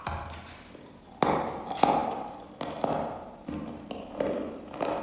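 Close-miked crunching of a piece of chalk coated in golden crumbs being bitten and chewed: a sharp crunch about one and a half seconds in and another at two seconds, then softer chewing crunches every second or so.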